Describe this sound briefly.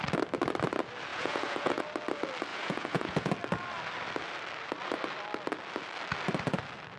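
Aerial firework shells bursting in a dense barrage of rapid sharp bangs and crackle.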